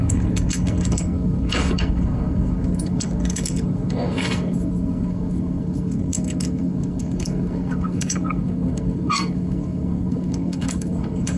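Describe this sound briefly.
Small metal carburetor parts and screws clicking and clinking as they are handled and fitted by hand.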